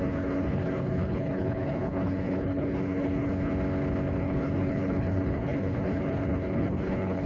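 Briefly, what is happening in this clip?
Speedboat engine running steadily at high speed, holding one even pitch with no revving or slowing.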